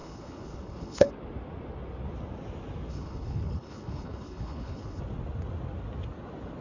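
Wind rumbling on the microphone, a steady low buffeting noise, with one sharp click just under one and a half seconds in.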